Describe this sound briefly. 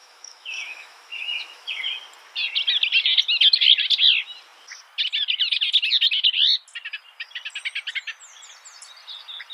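A songbird singing in short, varied phrases separated by brief pauses, many of them rapid trills of repeated notes.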